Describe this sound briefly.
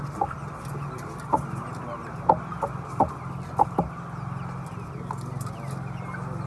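A large flock of chickens clucking.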